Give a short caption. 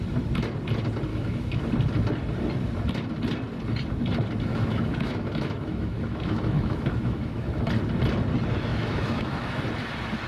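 Narrow-gauge steam train running on the track.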